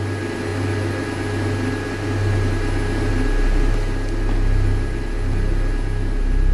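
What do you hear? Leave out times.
Steady low electrical hum of a switchboard.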